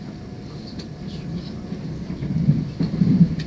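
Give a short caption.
Electric commuter train running, heard from inside the carriage: a steady low rumble of wheels on the track.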